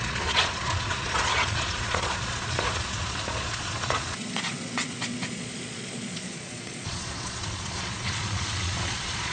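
Diced raw chicken breast sizzling in a frying pan of hot melted butter as it is scraped in, a steady hiss with a few short clicks from the knife pushing the pieces off the cutting board.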